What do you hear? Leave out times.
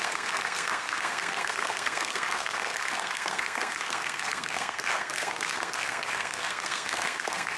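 Concert hall audience applauding, a dense, even clapping that holds steady throughout.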